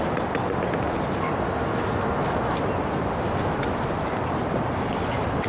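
Steady outdoor urban background noise, with a few faint taps in the first second and a single sharp click near the end.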